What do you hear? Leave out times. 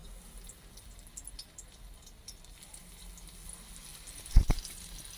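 Spinach and gram-flour bhaji batter sizzling as it deep-fries in hot oil in a pan.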